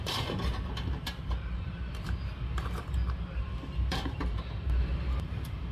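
Oyster shells knocking against an air fryer basket as they are set in one by one: several sharp separate clacks, the loudest about a third of a second in, over a steady low hum.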